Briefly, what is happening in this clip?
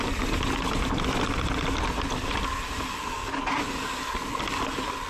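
Mountain bike riding down rocky singletrack: tyres rolling and knocking over rocks and roots with the bike rattling, many sharp knocks over a steady buzz.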